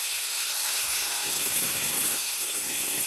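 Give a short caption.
Handheld electric angle grinder running at speed with a steady high whine while its disc cuts a white floor tile. The grinding noise keeps dropping out and coming back as the disc bites into the tile and eases off.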